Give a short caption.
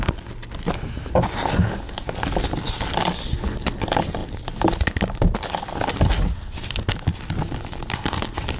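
Dyed Z Athletic gym chalk blocks coated in holi powder being crushed and crumbled by hand: a continuous, irregular run of dry crunches and crackles as chunks break apart and grind into powder.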